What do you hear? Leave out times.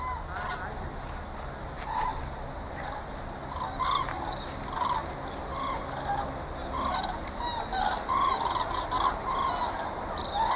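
A large migrating flock of common cranes calling overhead, many rolling calls overlapping continuously.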